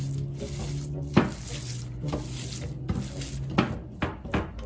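Bare hands kneading and squishing raw ground beef in a glass baking dish, with a few sharp taps as fingers knock the glass, over a steady low hum.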